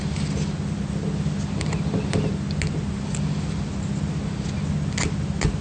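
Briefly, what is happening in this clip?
Light clicks and scrapes of small wooden model-kit parts being handled and fitted together, a washer worked onto a thin wooden shaft.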